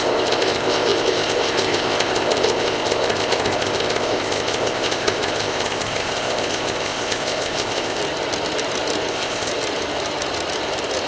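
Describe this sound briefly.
G-scale model ore train of F3 diesel locomotives and ore hopper cars rolling past on outdoor track, its wheels making a fast, even clicking over the rails.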